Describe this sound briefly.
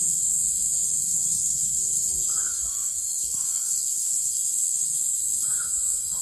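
Distant bird calls.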